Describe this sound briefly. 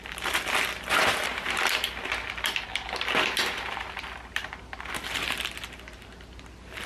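Plastic produce bags crinkling and rustling in irregular bursts as groceries are handled and lifted out of a box.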